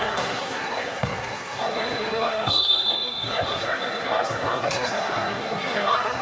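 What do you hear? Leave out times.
Basketball bouncing and dribbling on an indoor court floor during a pickup game, with repeated knocks of the ball and players' feet in a large hall.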